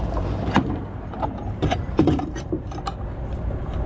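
Scattered metallic clinks and knocks of steel chain and a snatch block being handled on a wooden trailer deck, over the steady low hum of a truck engine idling.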